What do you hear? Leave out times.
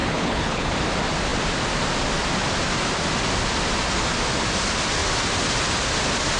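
A waterfall's rushing water: a loud, steady, even hiss with no breaks.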